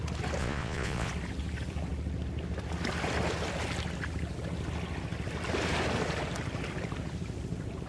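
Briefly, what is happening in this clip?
Small waves washing on the beach.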